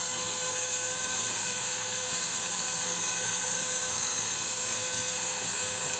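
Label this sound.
CNC router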